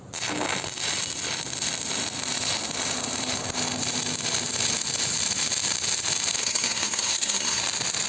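Stick (shielded metal arc) welding on steel tank plate: the arc is struck about half a second in, then crackles and sizzles steadily as the bead is run along the seam.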